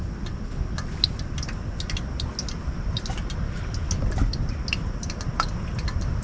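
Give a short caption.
Floured jundiá (catfish) pieces frying in hot oil: a steady sizzle with many irregular small pops and spits.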